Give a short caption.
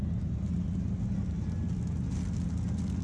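Can-Am side-by-side UTV engine running steadily at low speed, a constant low drone.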